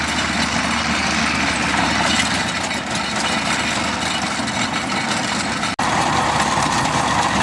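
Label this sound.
steam engine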